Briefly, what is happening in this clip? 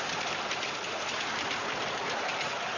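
Miniature railway train running along the track, heard from low on one of its cars: a steady, loud running noise of wheels on the rails with the locomotive working ahead.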